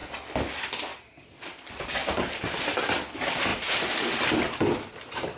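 Cardboard boxes being handled: the scrape and rustle of a boxed product sliding out of a large shipping carton, with several knocks of cardboard, the loudest about four and a half seconds in and just before the end.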